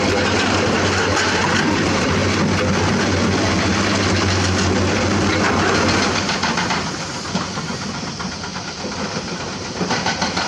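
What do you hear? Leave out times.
Diesel engines of hydraulic excavators, a Komatsu PC200 among them, running under load.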